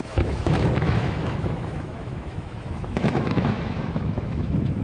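Aerial firework shells bursting: sharp bangs about half a second in and another cluster of bangs about three seconds in, over a steady low rumble of wind on the microphone.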